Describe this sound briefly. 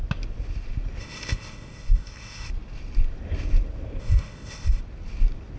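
Footsteps crunching through dry corn stubble.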